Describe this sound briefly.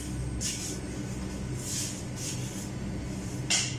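Cardboard packing being handled and pulled off a scooter's deck: short rustling swishes a few times.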